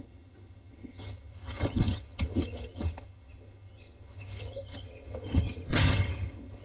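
Crunching and rustling in the twig litter of the forest floor, then one sharp, loud wooden knock about six seconds in as a thrown holly rabbit stick strikes home.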